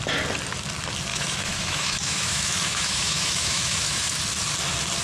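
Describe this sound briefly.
Food stir-frying in hot oil in a pan: a steady loud sizzle with a couple of sharp knocks of the spatula against the pan.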